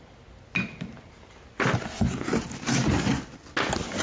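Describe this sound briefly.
Cardboard shipping box being opened and unpacked by hand: cardboard and packing scraping, tearing and rustling in irregular bursts, with occasional knocks.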